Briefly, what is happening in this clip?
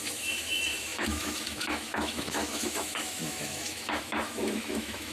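Stone pestle pounding chopped ginger and garlic in a stone mortar.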